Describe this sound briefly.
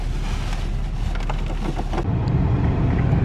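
Steady low rumble of a moving vehicle, its engine and road noise heard from inside.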